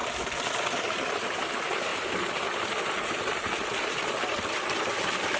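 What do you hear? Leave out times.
A strong jet of water gushing out of an outlet and splashing onto wet brickwork and into a pool: a steady rushing and splashing.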